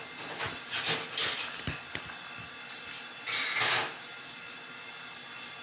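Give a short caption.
Plastic disposable gloves rustling and crinkling as hands rub seasoning into a whole chicken, in several louder bursts.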